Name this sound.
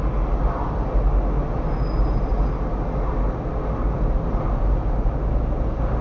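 car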